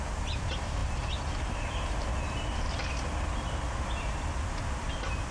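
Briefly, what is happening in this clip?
Small birds chirping.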